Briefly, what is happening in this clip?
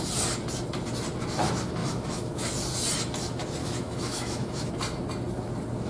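Chalk writing on a blackboard: faint scratching strokes in a few short spells, with light taps of the chalk against the board.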